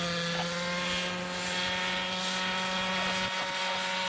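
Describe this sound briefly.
Unmanned model helicopter flying overhead.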